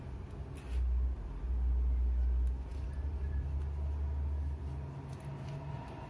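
A low rumble, strongest from about a half to two and a half seconds in, over faint rustling and crackling of fingers pressing cocopeat around a dieffenbachia cane cutting in a small pot.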